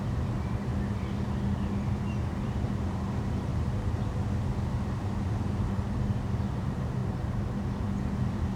Tezno, Maribor, Slovenia - by the dumpsters
behind the factory, by a set of dumpsters full of metal shavings. i was actually waiting for some overheard metal signs to creak again in the breeze, but the y never did.